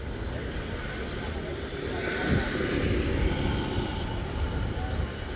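A motor vehicle passes close by, swelling to its loudest about two seconds in and fading again by about three and a half seconds in, over a steady low street rumble.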